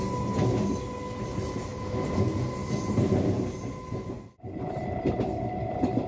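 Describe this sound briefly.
Old passenger train running, heard from its open doorway: rumbling and rattling of wheels on the rails with a steady whine.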